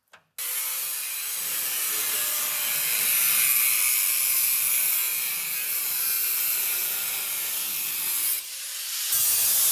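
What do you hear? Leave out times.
Angle grinder with a cutting disc cutting through a rusted sheet-metal floor pan. Its pitch dips and rises as the disc bites.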